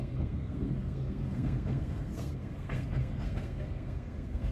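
Sagano sightseeing train car running along the track: a steady low rumble and hum from the moving car, with a few short rattles and knocks from about two seconds in.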